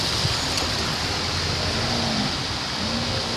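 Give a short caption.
Heavy city road traffic on a wet, slushy road: a steady hiss of tyres on wet asphalt over the low rumble of car engines.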